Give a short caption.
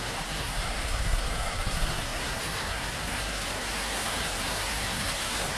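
Heavy, torrential rain falling on a palm-leaf shelter and pouring off the fronds: a dense, steady hiss.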